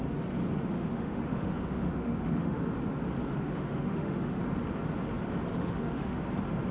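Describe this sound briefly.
A car driving along at steady speed, with a continuous low rumble of engine and tyre noise.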